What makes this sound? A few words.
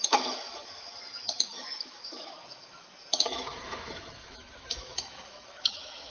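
computer mouse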